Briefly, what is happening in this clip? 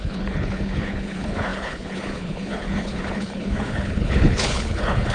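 Mountain bike riding a dirt trail: wind buffeting the microphone over tyre rumble.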